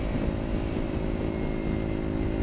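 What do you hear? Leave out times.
Kawasaki Ninja 250FI's parallel-twin engine running at a steady cruise while riding, over a heavy rush of wind and road noise.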